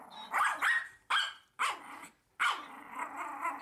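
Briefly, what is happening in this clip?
Small pug-type dog barking and growling aggressively.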